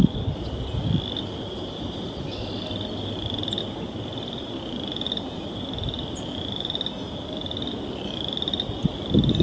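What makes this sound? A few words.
frog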